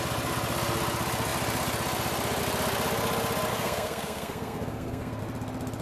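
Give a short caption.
Bolens 1050 garden tractor's engine running steadily.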